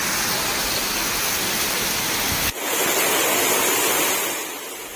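Heavy rain and rushing floodwater: a steady hiss of water. About halfway through it cuts abruptly to a thinner stretch of water noise, which fades near the end.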